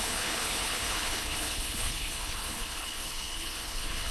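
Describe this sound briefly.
Electric RC scale model of an Aérospatiale SA 315B Lama helicopter flying, with the steady whine of its electric drive and rotors.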